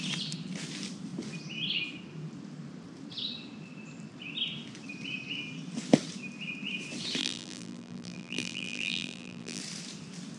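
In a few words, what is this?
bird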